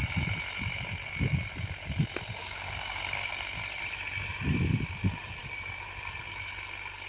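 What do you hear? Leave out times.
John Deere tractor's diesel engine running steadily under load as it works a field far off, with gusts of wind buffeting the microphone.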